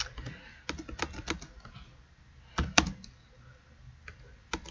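Computer keyboard being typed on in short irregular runs of keystrokes, with a brief lull in the middle and a couple of louder key presses about two and a half seconds in.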